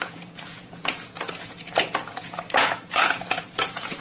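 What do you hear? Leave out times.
A hand rubbing spice paste and crushed garlic into a raw whole chicken in a plastic bowl, with irregular knocks and clatters as the chicken and hand bump the bowl.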